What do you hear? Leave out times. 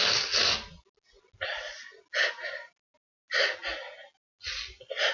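A person sneezing over and over: about ten short, sharp sneezes in quick succession, many in pairs.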